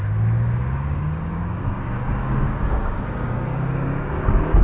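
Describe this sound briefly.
A BMW M car's engine, heard from inside the cabin, pulling away hard from a standstill: its pitch climbs, drops back at each gear change and climbs again several times, getting steadily louder.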